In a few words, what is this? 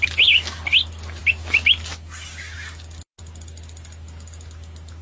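bird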